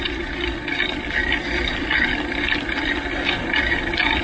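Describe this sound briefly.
Steady wind rush on the microphone and mountain-bike tyres rolling over asphalt, with scattered light clicks.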